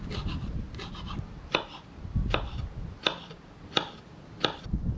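Kitchen knife chopping on a cutting board: a few soft taps, then a regular series of sharp strokes about 0.7 seconds apart, over low rubbing and handling noise.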